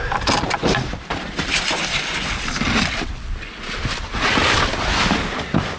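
Hiker's footsteps scuffing and crunching on a rocky, sandy trail, with a few sharp knocks and swells of wind noise on the microphone.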